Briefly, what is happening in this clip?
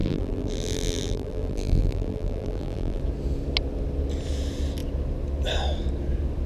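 Low steady engine hum over a rumble.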